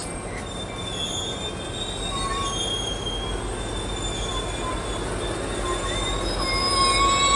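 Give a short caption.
Coaster bilevel commuter train cars rolling past with the wheels squealing on the rails.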